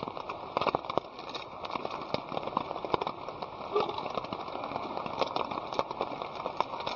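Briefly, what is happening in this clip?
Wood fire crackling steadily, a dense run of small pops.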